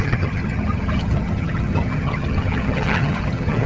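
Small outboard motor running steadily at an even pitch under way, with water splashing along the hull.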